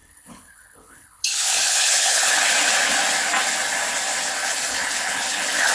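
Water poured in a steady stream into an empty stainless-steel saucepan, starting suddenly about one and a half seconds in. Near the end lemon juice is poured in as well.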